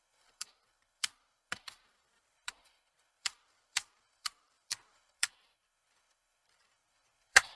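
Plastic snap clips of an HP TPN-C129 laptop's keyboard deck clicking into the bottom case as the case is pressed shut along its edges: a series of sharp single clicks about every half second, then after a pause a louder click, and two close together near the end.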